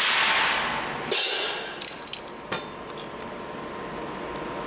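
Bodor T6A fiber laser tube-cutting machine at work: steady machine noise, a short loud hiss about a second in, then a few sharp metallic clinks two to three seconds in, after which it settles to a quieter steady hum with a faint high tone.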